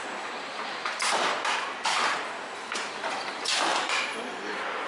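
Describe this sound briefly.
The mechanism of a giant walking mechanical caterpillar working as its rider drives it by lever: a run of short, sharp hissing bursts, about seven of them, irregularly spaced, over a steady hall background.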